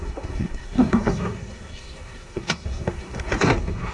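Screwdriver scraping and clicking against a sheet-metal retaining tab under a 1971 VW Super Beetle's dashboard, with a few sharp metallic clicks, the sharpest one late on.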